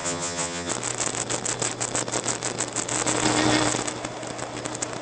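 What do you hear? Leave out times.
1937 South Bend metal lathe turning a groove into an aluminium bar, the tool plunged straight in. The cut gives a loud, steady, high-pitched squeal with a rapid crackle of chips over the low hum of the machine.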